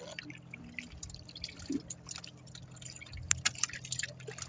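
Seawater dripping and lapping at the side of a small outrigger boat, with light scattered splashes and drips as a fishing handline is pulled up out of the water.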